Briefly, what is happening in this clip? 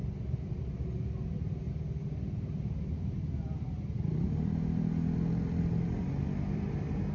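Street traffic: a steady low rumble of motor vehicles.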